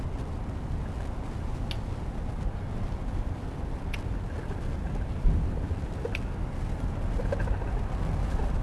Fjellet Sør, Bergen, Norway - Activating Public Space
30 August 2012, ~18:00